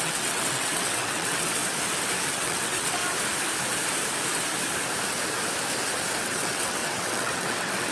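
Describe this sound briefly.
Small waterfall cascading over boulders: a steady, even rush of water.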